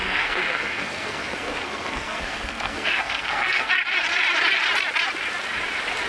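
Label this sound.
gannet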